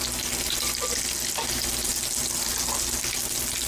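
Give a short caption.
Pork belly sizzling in its own fat on a grill pan: a steady hissing sizzle, with scattered light clicks of chopsticks turning the meat.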